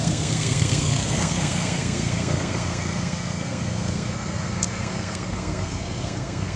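Steady low rumble of a motor vehicle's engine, with two sharp clicks near the end.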